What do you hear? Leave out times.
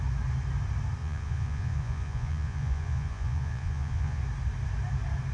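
Steady low rumble of an indoor artificial wave ride: a continuous sheet of water driven by pumps up the ride surface.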